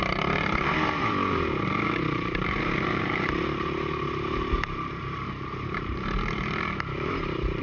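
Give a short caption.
Honda TRX450R quad's single-cylinder four-stroke engine running hard under race load, its revs rising and falling again and again as the rider works the throttle and gears.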